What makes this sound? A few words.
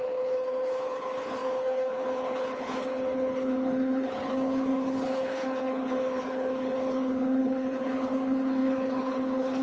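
stick blender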